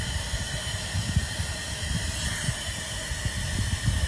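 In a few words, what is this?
hiss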